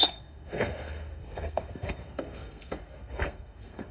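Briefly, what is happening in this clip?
Metal tools and parts clinking and knocking as they are handled, about a dozen separate knocks.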